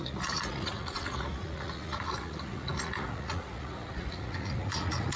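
Metal clicks and clinks of hand tools and bolts being worked on a motorcycle crash guard: a few scattered clicks, then a quicker run of sharp clicks near the end.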